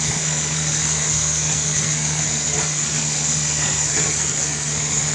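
Steady engine and road noise heard from inside the cabin of a moving vehicle, with a constant low hum.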